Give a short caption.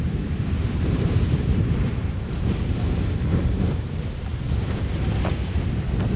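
Beehive Geyser in full eruption, its water-and-steam column jetting from the cone with a steady, deep rushing noise.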